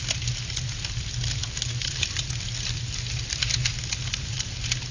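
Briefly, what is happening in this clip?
Wood fire crackling in a fireplace: dense, irregular small pops and snaps over a steady low rumble.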